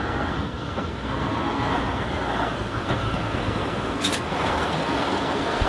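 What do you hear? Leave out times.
Tatra truck driving on the wet skid pad.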